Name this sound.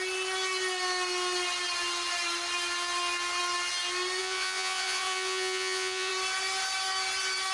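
die grinder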